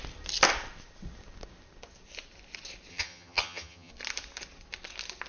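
Clear plastic film on a meat tray being peeled back by gloved hands, crinkling with irregular sharp crackles. The loudest crackle comes about half a second in.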